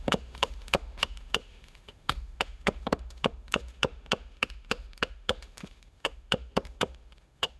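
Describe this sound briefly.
Small hatchet chopping and shaving a thin branch on a wooden stump chopping block to carve a tent peg.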